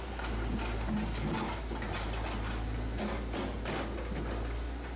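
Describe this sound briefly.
Dump truck's diesel engine running steadily with the bed raised while a load of dirt and rocks slides out. Irregular knocks and clatter of clods and stones tumbling from the bed throughout.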